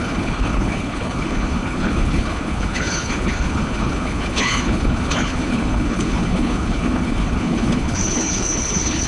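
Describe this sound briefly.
Bybanen Stadler Variobahn light-rail tram running along its track, heard from inside the driver's cab: a steady rumble of wheels and drive with a faint high whine.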